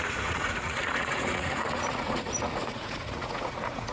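A vehicle driving off along a dirt track: a low rumble with a rough crunching noise that eases slightly toward the end.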